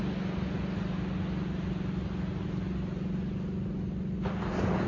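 Ocean surf washing on a sandy beach over a steady low hum; the rush of the surf grows suddenly louder about four and a half seconds in as a wave breaks.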